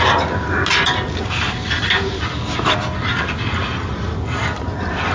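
Handling noise as a temperature probe and its wire are fitted to the grill grate: a few light metallic clicks and scrapes among soft rustling.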